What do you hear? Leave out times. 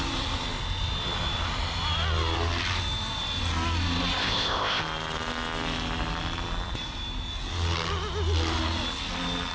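FlyWing FW450 V3 electric RC helicopter in hard flight. Its rotors make a steady high whine, and blade noise rises and falls in pitch as it sweeps past several times. It is being flown hard to test whether the quick-release main rotor blades hold.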